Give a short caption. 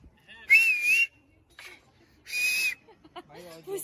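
A person whistling.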